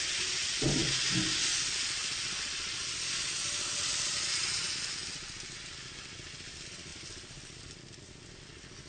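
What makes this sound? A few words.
frying pan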